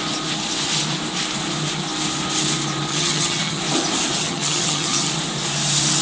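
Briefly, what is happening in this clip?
Low, steady drone of a distant engine over a steady hiss.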